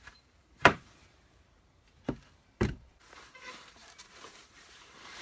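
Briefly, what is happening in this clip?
Wooden boards knocking as they are handled and set against a pallet-wood table frame: three sharp knocks at uneven intervals.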